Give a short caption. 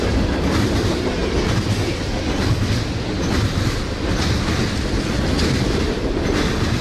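Freight cars of a long mixed freight train (tank cars, centerbeam flatcars, boxcars) rolling past close by: a steady heavy rumble with a regular clickety-clack of wheels over the rail joints.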